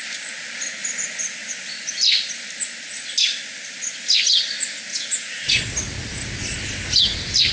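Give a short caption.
House sparrows chirping.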